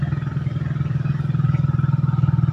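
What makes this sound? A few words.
hum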